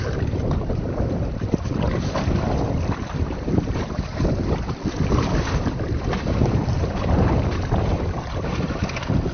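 Wind buffeting the camera microphone in a constant, gusting low rumble, with small waves washing against the shoreline rocks.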